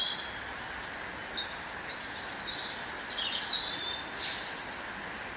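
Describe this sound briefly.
Several songbirds singing in a spring woodland, with many short, overlapping phrases over a steady background hiss.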